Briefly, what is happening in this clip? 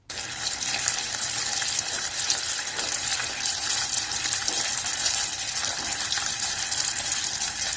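Sugar syrup boiling hard in a stainless steel saucepan.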